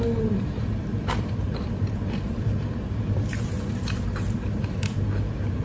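Biting and chewing crispy fried chicken, with a few sharp crunches, after a short hummed "mm" at the start. A steady low hum runs underneath.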